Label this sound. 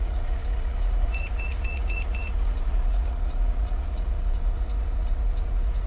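truck engine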